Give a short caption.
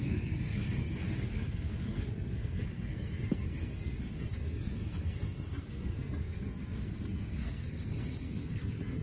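Freight cars of a CSX local train, open-top hoppers and gondolas, rolling past close by: a steady, loud rumble of steel wheels on the rails.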